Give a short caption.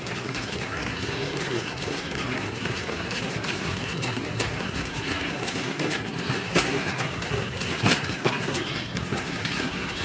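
Shopping cart rolling over a tiled store floor, its wheels and wire basket rattling steadily.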